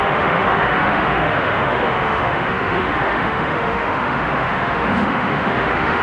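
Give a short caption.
Airbus A330-243's Rolls-Royce Trent 700 turbofans running at taxi power.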